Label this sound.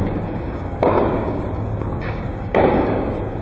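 tennis racket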